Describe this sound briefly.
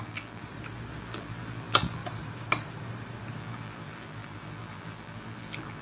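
Someone eating rice noodles from a ceramic bowl with chopsticks and a metal spoon: soft chewing and a few sharp clicks of the utensils against the bowl.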